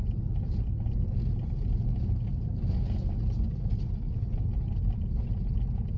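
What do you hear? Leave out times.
A car driving along at a steady pace, heard from inside the cabin: an even low rumble of engine and tyres on the road.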